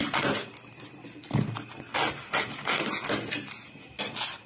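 Kitchen knife chopping the stem ends off green corn ears on a hard concrete counter: irregular sharp knocks as the blade cuts through the cob and strikes the surface.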